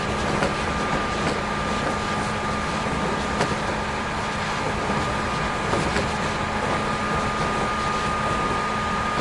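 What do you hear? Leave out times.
JR 213 series electric train running along the line, heard from inside motor car KuMoHa 213-3: a steady rumble of wheels on rail with faint clickety-clack, and a steady high tone over it.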